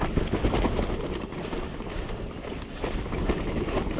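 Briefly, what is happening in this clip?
Electric mountain bike being ridden over a rough, rocky trail: tyres rumbling over the ground and the bike rattling with a rapid, irregular clatter of knocks and clicks.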